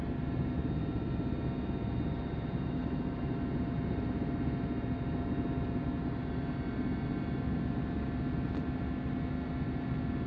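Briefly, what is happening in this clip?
Helicopter in flight, heard from inside the cabin: a steady drone of engine and rotor with a few steady whining tones.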